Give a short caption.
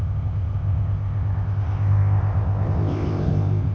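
Highway traffic: a steady loud low rumble.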